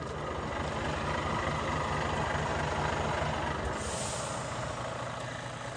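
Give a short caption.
Volvo FH4 500 tractor unit's 13-litre straight-six diesel idling steadily.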